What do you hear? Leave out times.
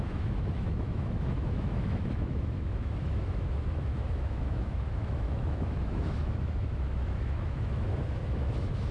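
Steady wind noise buffeting the GoPro's microphone on a moving car, over a constant low road rumble.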